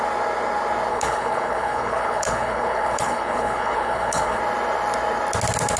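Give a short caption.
Scattered sharp clicks of the buttons and knob being worked on a Garmin GNS 430W GPS navigator.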